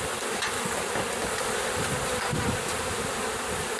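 Honey bees buzzing in a steady hum around an open hive, with a couple of faint knocks as the wooden hive cover is set back on.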